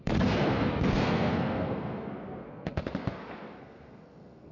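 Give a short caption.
Pro Set 2 200-gram firework cake firing its shots.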